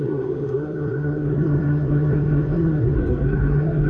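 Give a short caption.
Steady low mechanical hum and rumble with a few faint held tones.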